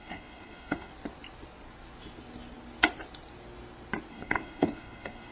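Wire cutters snipping off the excess leads of newly soldered capacitors close to a circuit board: a scattering of sharp clicks, the loudest about two and a half seconds in.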